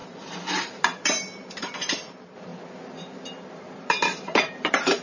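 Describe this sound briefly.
Kitchenware clinking and knocking: a run of short knocks and clinks, a pause.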